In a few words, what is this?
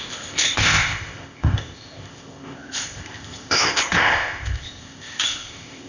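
aerosol spray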